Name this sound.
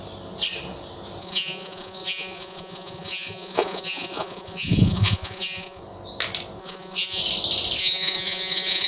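bird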